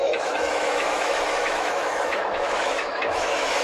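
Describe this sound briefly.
Huina 1583 RC metal wheel loader's electric motors and gearing running steadily as it drives and lifts its bucket.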